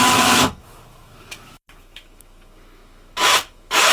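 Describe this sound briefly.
Electric motors of a four-wheel-drive 3D-printed cart running through external plastic spur gears, driven by remote in short bursts.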